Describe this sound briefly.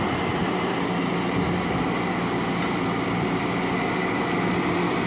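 JCB backhoe loader's diesel engine running steadily as the machine works.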